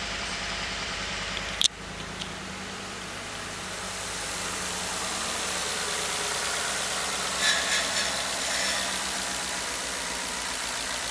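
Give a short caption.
Ford 5.0 Coyote DOHC V8 in a 2012 F-150 idling steadily.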